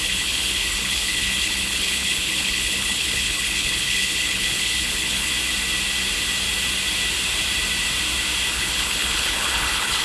bensberg, an der bahn, staubsaugeranlage
staubsaugeranlage für pkw's, morgens
soundmap nrw: social ambiences/ listen to the people - in & outdoor nearfield recordings